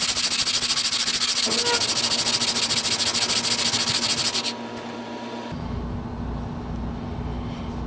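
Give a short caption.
The wooden sole of an old transitional hand plane being rubbed back and forth on 80-grit sandpaper to flatten it.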